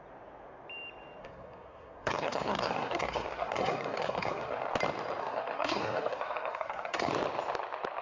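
A short shot-timer beep, then just over a second later two handguns firing fast strings at once, with steel plate targets clanging and ringing as they are hit, for about six seconds.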